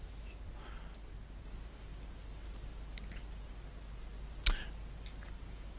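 Computer mouse clicks at a desk: a few faint clicks and one sharp, loud click about four and a half seconds in.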